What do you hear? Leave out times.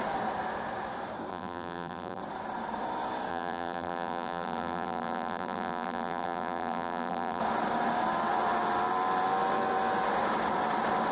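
2008 KTM 300 EXC two-stroke enduro engine running hard at speed on a gravel track, its pitch rising and falling with the throttle.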